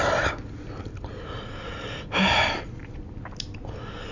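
Two short, breathy exhalations through an open mouth, about two seconds apart: a person blowing air to cool a mouth burnt by hot chilli chips.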